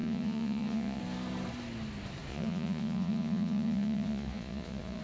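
Opel Ascona i400's 2.4-litre 16-valve four-cylinder engine pulling hard, heard from inside the cabin. Its note rises at the start and holds, dips for a moment about one and a half seconds in, then climbs back and holds steady.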